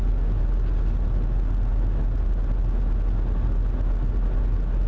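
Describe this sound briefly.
Steady road and engine noise of a moving car heard from inside the cabin: a constant deep drone with no change.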